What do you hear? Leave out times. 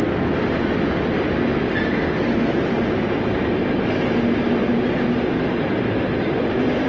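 Freight train of intermodal container flat wagons rolling steadily past at speed: a loud, continuous noise of steel wheels running on the rails that stays even throughout.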